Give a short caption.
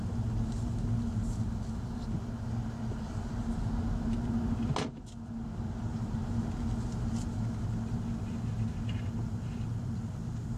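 Steady drone of a car's engine and tyres on a paved road, heard from inside the cabin.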